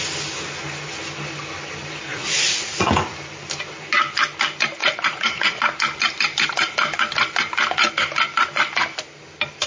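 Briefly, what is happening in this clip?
Eggs being beaten with a fork in a glazed clay bowl.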